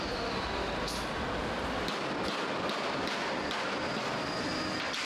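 Loud, steady running noise of a vehicle, with scattered clicks and a faint high whine.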